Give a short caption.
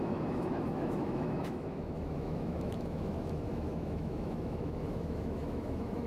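Steady cabin noise of an Airbus A350-900 in flight, an even rush of air and engines.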